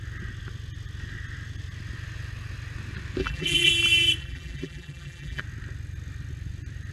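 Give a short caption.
Motorcycle engine running steadily on the road, with road and wind noise.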